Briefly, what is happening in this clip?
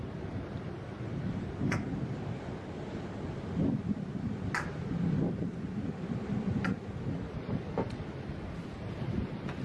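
Low, rumbling wind-like noise on the microphone, with a few sharp clicks scattered through it.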